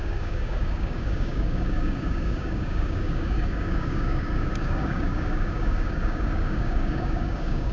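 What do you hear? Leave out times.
City street traffic.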